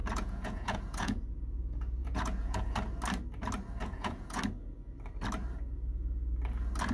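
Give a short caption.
Nakamichi RX-505 cassette deck's transport being worked from its front-panel keys.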